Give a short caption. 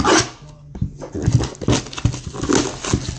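Hands handling a cardboard trading-card box.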